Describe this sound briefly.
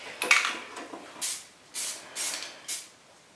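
Aerosol spray paint can spraying in a series of short hissing bursts, about seven in all, the first the longest and loudest.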